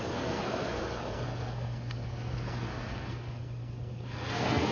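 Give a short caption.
Small waves washing in over a beach of round mongdol pebbles and drawing back.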